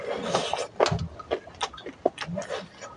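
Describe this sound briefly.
Someone eating, chewing and biting food, heard as scattered small crunches and clicks at an uneven pace.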